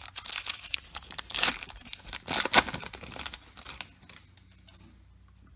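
Wrapper of a Topps Heritage baseball card pack being torn open and crinkled by hand, a run of crackling rips that stops about four seconds in.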